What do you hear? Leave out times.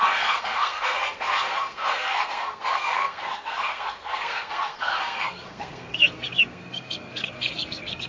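Flock of domestic geese and ducks calling.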